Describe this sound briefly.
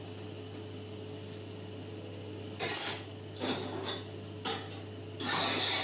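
Pots, pans and cooking utensils clanking and knocking on a kitchen hob.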